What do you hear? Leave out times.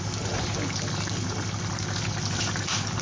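Tomato sauce with stuffed squash and meatballs simmering in a pan, a steady bubbling.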